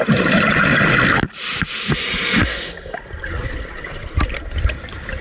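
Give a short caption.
Scuba diver breathing through a regulator underwater.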